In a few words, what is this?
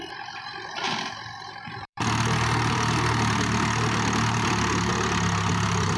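tractor engine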